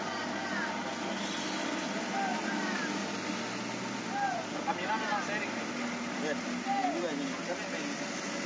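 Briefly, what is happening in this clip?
Cars and trucks climbing a wet, rain-soaked hairpin: steady engine noise with the hiss of rain and tyres on the wet road.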